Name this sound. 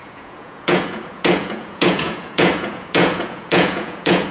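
banging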